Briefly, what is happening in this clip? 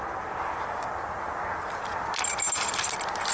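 Steady background noise.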